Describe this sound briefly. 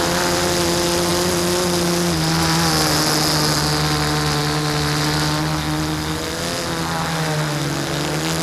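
Six LD-Power MT3110 780 KV brushless motors spinning 10x4.5 propellers on an F550 hexacopter in flight, heard from the camera on the airframe.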